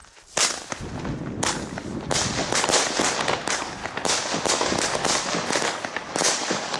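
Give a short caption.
Weco Aquila 16-shot fireworks battery firing.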